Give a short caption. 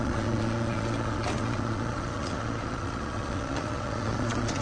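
A Bobcat Toolcat's diesel engine runs steadily with clanks and rattles.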